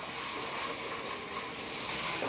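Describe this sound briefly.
Olive oil heating in a non-stick wok on the hob, giving a steady soft hiss.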